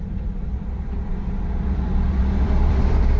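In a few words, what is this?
vehicle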